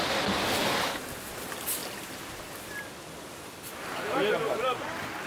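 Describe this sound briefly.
Lake waves washing against a rocky shore.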